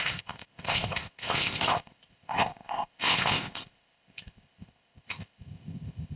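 Popcorn crunching as it is chewed, about five crisp crackling crunches a little under a second apart, then a few faint clicks in the last couple of seconds.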